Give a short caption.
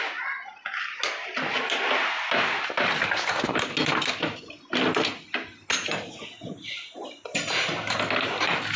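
Metal parts of a car's automatic transmission, the clutch drum and its clutch plates, clinking and knocking as they are handled and pulled from the transmission case.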